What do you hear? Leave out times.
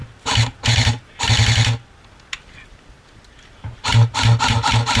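Electric airsoft rifle (AEG) firing in short bursts, its gearbox rattling rapidly with each trigger pull.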